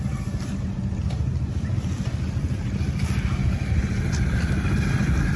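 Low rumble of a motor vehicle's engine, growing gradually louder.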